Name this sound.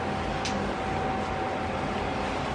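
fan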